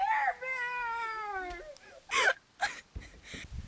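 A child's long, high, wavering vocal call or whine lasting nearly two seconds and slowly falling in pitch, followed by two short, sharp noisy bursts, the louder one about two and a half seconds in.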